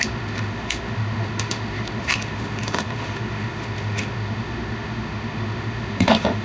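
Scattered sharp clicks and cracks as a thin Hatchimals toy egg shell is cracked and peeled apart by hand, with a louder cluster of cracks near the end, over a low steady hum.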